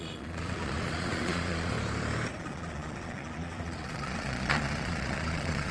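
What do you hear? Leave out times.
Diesel engine of a JCB backhoe loader working mud, running steadily with the engine note rising and falling under load.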